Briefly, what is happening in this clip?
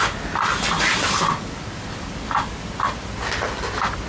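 Rustling, scratching and clicking from the fabric cover of a rotary cat toy as a cat paws and pounces on it, coming in irregular bursts.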